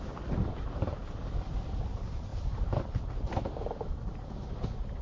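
Wind rumbling on the microphone, with knocks and rattles from a Vector Vortex electric bike riding over rough ground; a cluster of sharper knocks comes a little past the middle.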